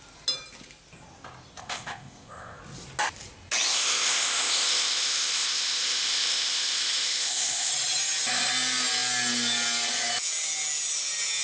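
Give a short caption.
Handheld angle grinder grinding the edge of a forged leaf-spring steel blade clamped in a vise.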